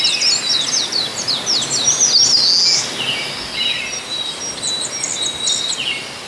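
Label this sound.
birds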